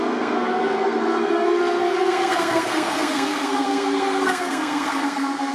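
Moto2 racing motorcycles' Triumph 765 cc three-cylinder engines running on track, their pitch rising and falling as the bikes pass through the corners.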